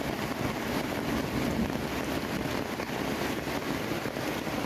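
Steady heavy rain falling.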